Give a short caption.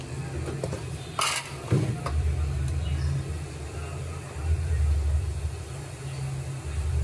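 Kitchen handling sounds.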